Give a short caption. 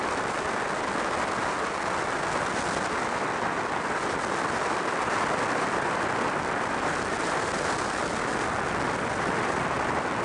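Steady rush of wind and road noise from a motorcycle ridden at speed, picked up by a helmet-mounted camera, with the bike's engine blended in and no distinct engine note standing out.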